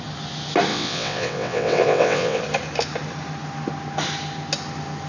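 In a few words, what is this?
room tone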